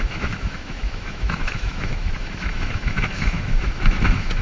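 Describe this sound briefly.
Mountain bike rolling along a sandy dirt singletrack: tyre rumble and rattle of the bike, with wind buffeting the microphone.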